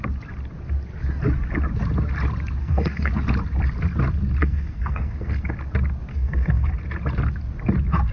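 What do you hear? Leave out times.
Choppy sea water slapping and splashing against a surf kayak, with paddle strokes in the water, over a steady low rumble of wind on the microphone.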